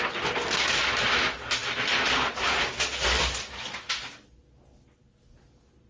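Large paper sheets rustling and crinkling as they are peeled off a freshly heat-pressed sublimation transfer, stopping abruptly about four seconds in.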